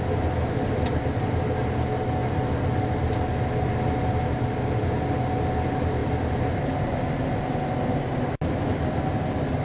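Combine harvester running steadily under harvesting load, heard inside the cab while unloading grain on the go: a constant deep drone with a thin steady whine over it. It cuts out for an instant near the end.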